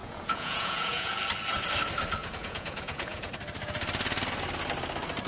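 A small engine running steadily with a rapid, even pulse, and a thin steady whine over the first two seconds or so.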